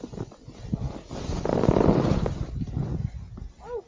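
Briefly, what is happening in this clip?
Ski edges scraping and chattering on firm snow.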